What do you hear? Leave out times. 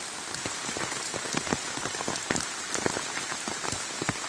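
Rain falling on dense tree and crop leaves and on a puddled mud track: a steady hiss full of sharp drop splashes.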